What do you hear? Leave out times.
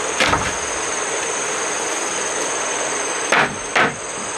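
Sharp knocks on wooden planks: a few scattered thuds.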